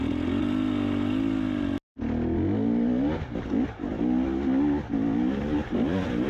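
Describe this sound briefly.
Off-road motorcycle engine ridden hard over rough ground, revved up and down in quick, repeated throttle bursts as the bike climbs over rocks.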